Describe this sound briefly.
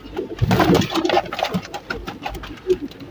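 Several domestic fancy pigeons cooing softly and repeatedly.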